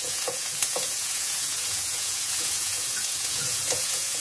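Asparagus spears sizzling in melted butter and minced garlic in a frying pan: a steady frying hiss, with a few light clicks as chopsticks move the spears about.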